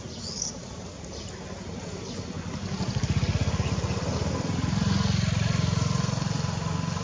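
A motor vehicle engine running close by: a low, pulsing rumble that grows louder from about two and a half seconds in, is loudest around the middle, then cuts out abruptly near the end.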